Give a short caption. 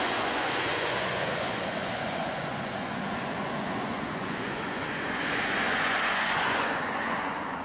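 Twin-engine jet airliner on final approach passing low overhead.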